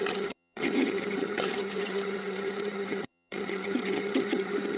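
Light rustling and small clicks of rose stems and leaves being handled and pushed into a ceramic vase, over a steady low hum. The sound breaks off twice into brief silence.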